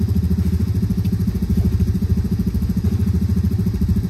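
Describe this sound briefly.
Jeep Grand Cherokee ZJ's engine running steadily at low revs, its firing pulses quick and even.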